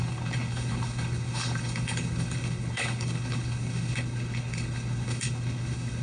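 Small plastic toy pieces and a plastic capsule being handled and fiddled with: light scattered clicks and taps, with one sharp, louder click about two and a half seconds in. A steady low hum runs underneath.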